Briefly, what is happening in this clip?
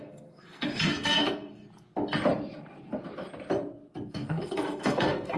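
Metal parts scraping, rubbing and clinking in short irregular bursts, handled by hand while a part is worked through a hole in a garden tractor's drive assembly.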